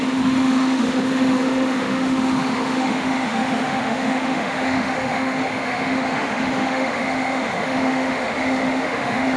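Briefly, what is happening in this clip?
Corn dryer's large axial fans running: a steady, even rush of air over a constant droning hum.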